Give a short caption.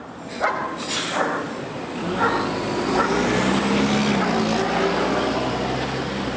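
Street traffic noise.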